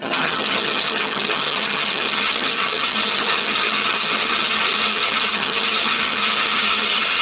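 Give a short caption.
Monsieur Cuisine Connect food processor chopping cubes of hard cheese at speed 8: after a couple of clicks.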